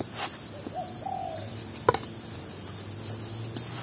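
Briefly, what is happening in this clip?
Steady high insect drone.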